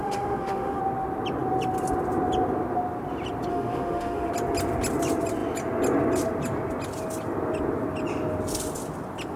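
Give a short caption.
Woodpecker fledgling in the nest hole making sharp, short begging calls.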